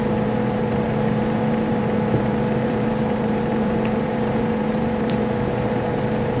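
Steady electrical hum with faint hiss, and a few faint, sharp ticks of double-pointed knitting needles touching as stitches are worked.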